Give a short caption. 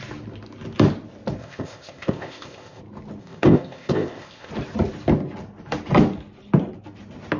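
A cardboard shipping box being opened and unpacked by hand: irregular rustling and scraping of cardboard, broken by several sharp knocks.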